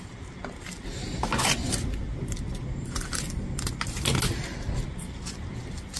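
A few light clicks and knocks of 18650 lithium-ion cells and the plastic cell holder of a battery pack being handled and pressed into place. Cells are going into a tight holder. The loudest knocks are a quick pair a little after three and a half seconds in.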